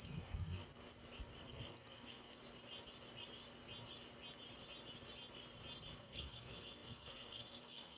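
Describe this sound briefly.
Chorus of night insects.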